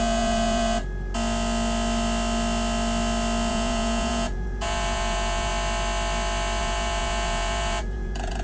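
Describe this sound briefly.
Mazdaspeed3 2.3 DISI direct-injection fuel injectors firing on a spray-pattern test bench: a loud, steady, high-pitched buzz broken by two short pauses.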